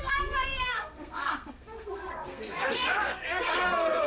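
A young child's high-pitched voice, squealing and babbling, mixed with excited voices and laughter. The sound cuts out for an instant right at the start.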